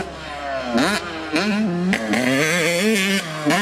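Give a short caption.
Modified Yamaha YZ125 two-stroke dirt bike engine with a Pro Circuit exhaust, ridden hard: it revs up again and again and drops off as the throttle is shut.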